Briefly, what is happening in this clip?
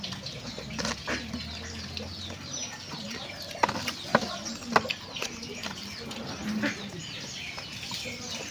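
Birds calling outdoors.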